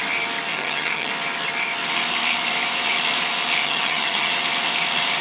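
Two K'nex electric motors running, turning the plastic gears and differentials of the shaft synchronizer with a steady whine over an even mechanical whirr; a second, lower hum joins about one and a half seconds in.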